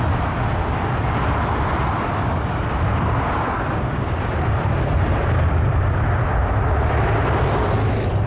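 Jet airliner engines, a loud steady rumble with a hissing rush; the hiss grows brighter for a moment about three-quarters of the way through.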